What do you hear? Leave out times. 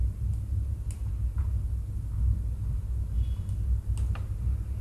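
Several sharp, irregularly spaced clicks of a computer mouse over a low steady hum.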